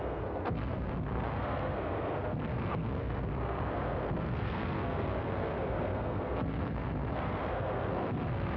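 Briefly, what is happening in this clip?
Heavy anti-aircraft gunfire and explosions: a dense, unbroken rumble of battle noise with rapid sharp cracks all through it.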